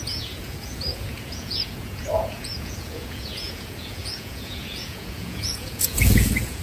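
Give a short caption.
Small birds chirping.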